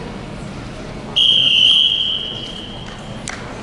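One long, high whistle blast starting about one and a half seconds in, then fading over a second or so, signalling the stop at the end of the round.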